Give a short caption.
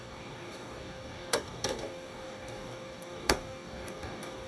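Plastic LEGO pieces clicking and being handled as a small model is pressed together: a few sharp clicks.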